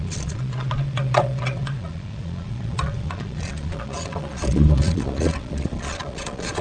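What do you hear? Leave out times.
A socket ratchet on a long extension clicking in a steady run as it is worked back and forth to undo a bolt under the car.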